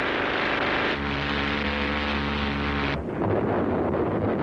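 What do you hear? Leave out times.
Multi-barrel Gatling gun of an AC-130 gunship firing a sustained stream.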